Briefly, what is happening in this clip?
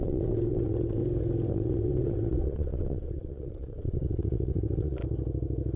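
Honda NC700's parallel-twin engine running under way on a rough dirt track, with rattles and knocks as the bike goes over the stones.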